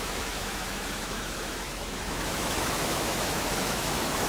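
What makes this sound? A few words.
waterfall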